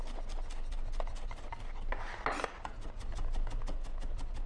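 Chef's knife mincing garlic on a wooden cutting board: blade taps against the board, uneven at first, then a fast, even run of chops from about two and a half seconds in.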